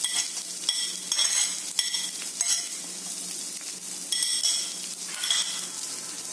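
Steel spatula scraping and clinking against a steel kadai while chopped onion, garlic and green chilies fry in hot oil, with a steady sizzle underneath. The ringing scrapes come in a run of strokes about every half second, pause, then come back a few times near the end.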